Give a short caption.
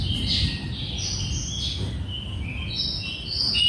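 Small songbirds twittering: a continuous run of short, varied high chirps.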